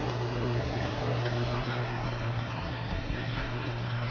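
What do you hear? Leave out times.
Shallow surf sloshing and splashing around a camera held just above the water while wading, with wind buffeting the microphone.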